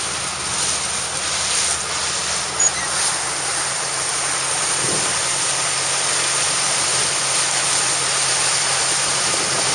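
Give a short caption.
Sports cruiser under way.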